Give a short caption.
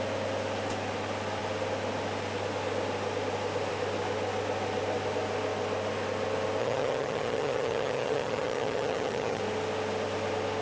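Small motor driving the fan of a Coanda-effect disk aircraft, running steadily at about half power: a constant hum with a whine that wavers slightly in pitch over a rush of airflow. The motor is struggling, just about producing enough airflow for a little lift.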